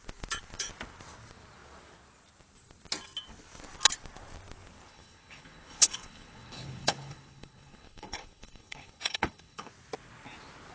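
Hand tool prying and scraping at a car's exhaust hanger to work an old rubber exhaust mount off: irregular sharp metal clicks and knocks with scraping and rustling between them.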